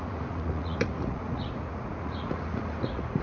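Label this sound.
door handle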